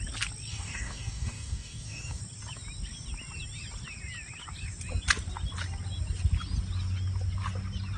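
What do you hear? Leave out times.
Many birds chirping and singing over a low steady rush of water from a dam's flood release pouring over a concrete weir.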